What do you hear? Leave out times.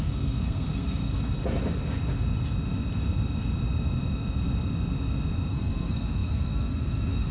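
BM 72 electric multiple unit standing still with its equipment running.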